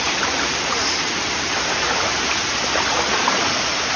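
River water flowing steadily.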